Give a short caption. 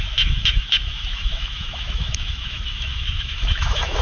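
Shallow floodwater splashing and sloshing as a person wades and works in it.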